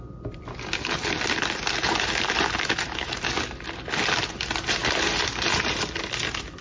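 Thin clear plastic bag crinkling and rustling as hands rummage in it, from about half a second in until near the end.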